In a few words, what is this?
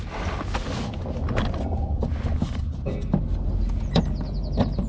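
impact wrench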